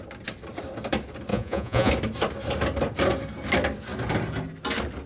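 Plastic crisper drawer of a KitchenAid refrigerator being worked forward and lifted off its slide rails: a run of plastic clicks, knocks and scrapes that stops near the end.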